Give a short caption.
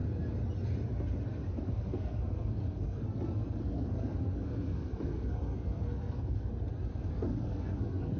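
Double-stack intermodal freight train's well cars rolling past, a steady low rumble of steel wheels on the rails.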